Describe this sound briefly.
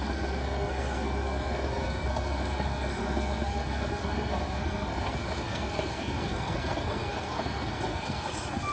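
Shantui DH17 C2 LGP crawler bulldozer's diesel engine running steadily under load as it pushes a pile of soil, with the clatter of its steel tracks.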